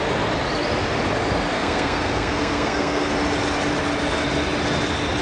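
Radio-controlled model truck running as it drives slowly past: a steady vehicle-like rumble, with a steady hum setting in about one and a half seconds in.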